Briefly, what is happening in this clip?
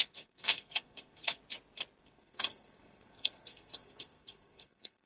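Hedgehog crunching dry food from a bowl.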